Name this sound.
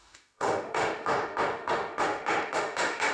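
hammer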